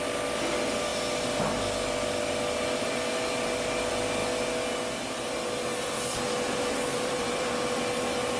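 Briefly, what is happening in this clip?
Saw unit of an automatic lumber-package cross-cutting line running and cutting through a stacked package of boards.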